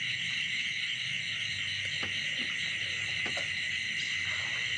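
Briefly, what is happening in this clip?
Dense night chorus of insects, a steady high pulsing trill, with frogs calling underneath.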